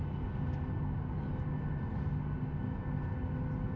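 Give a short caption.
Steady cabin hum inside a Boeing 737 MAX 8 waiting at the gate, with several steady tones over a dense low rumble.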